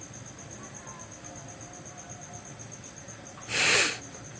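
Crickets chirping steadily in a high-pitched pulse, about five pulses a second. About four seconds in, a loud half-second burst of hissing noise briefly covers them.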